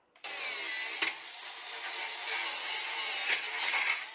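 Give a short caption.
Angle grinder cutting the sheet steel of a car body shell in several long bursts, the motor winding down between them.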